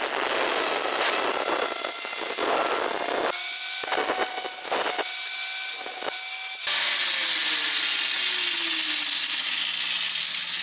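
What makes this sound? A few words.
angle grinder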